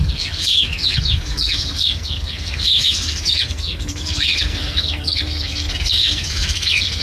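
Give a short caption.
Songbirds singing.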